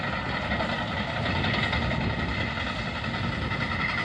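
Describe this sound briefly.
Caterpillar tracked bulldozer running.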